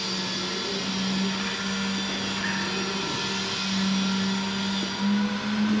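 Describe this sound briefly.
Steady mechanical hum of a running motor, holding one pitch throughout with only slight wavering.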